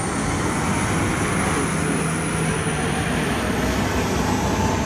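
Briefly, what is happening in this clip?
Steady engine and road rumble of a tour bus heard from inside the bus.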